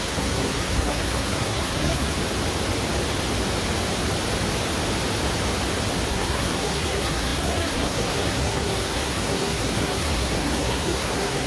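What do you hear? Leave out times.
Steady, loud rush of fast-flowing river water, an even hiss with no breaks.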